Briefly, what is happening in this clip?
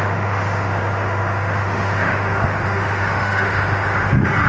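Diesel engine of a John Deere 6620 tractor working under load as it pulls a three-furrow plough through stubble, a steady, distant drone.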